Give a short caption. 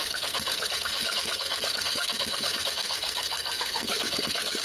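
Cox .049 model engine converted to run on compressed air, driven by a small 12-volt piston air compressor: a fast, steady mechanical clatter from the two running together.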